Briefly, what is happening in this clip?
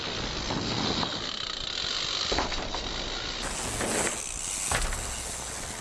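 Mountain bikes riding over a dirt trail feature: a steady hiss of tyres and movement with scattered clicks and rattles, changing abruptly several times as short clips are cut together.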